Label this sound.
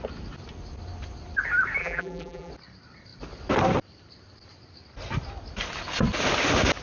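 chopping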